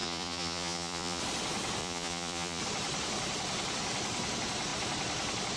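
Sawmill machinery running steadily with a loud, even noise, the saw not cutting while a log is loaded onto the carriage.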